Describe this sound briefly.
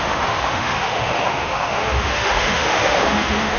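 Small waves breaking and washing up on a sandy beach in a steady, gently surging wash, with wind buffeting the microphone.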